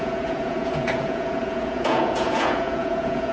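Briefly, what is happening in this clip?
Metal hold-down blocks clanking as they are set down on sheet steel.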